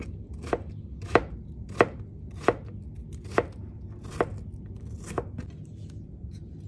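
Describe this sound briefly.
Kitchen knife chopping cucumber on a cutting board.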